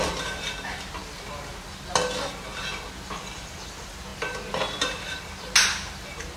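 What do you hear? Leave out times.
Steel slotted spoon stirring chicken pieces in a steel pot, scraping and clinking against the metal in uneven strokes.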